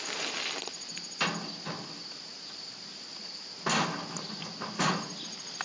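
Crickets chirping steadily, with a few handling knocks on the wire cage trap: two sharp ones about three and a half and four and a half seconds in, and fainter ones earlier.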